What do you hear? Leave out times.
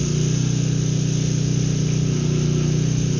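Pressure washer's engine running steadily at a constant speed.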